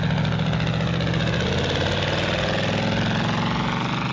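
Vehicle engine running loud and close, its pitch climbing through the middle as it picks up revs.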